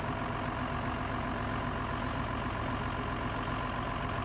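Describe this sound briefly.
A John Deere loader tractor's diesel engine running steadily, heard from the operator's seat.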